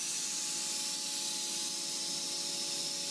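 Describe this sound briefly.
CNC router with a 12 HP HSD spindle running with a steady hum.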